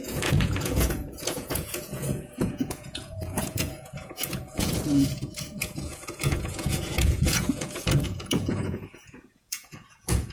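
Irregular light clicks, taps and rustles of wire leads and plastic connectors being handled and fitted onto a CRT TV's circuit board, dying away briefly near the end.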